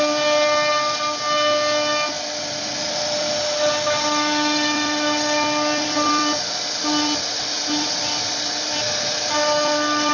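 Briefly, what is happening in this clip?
A CNC router spindle whining at a steady high pitch as its bit carves grooves into a wooden panel, over a constant hiss of cutting.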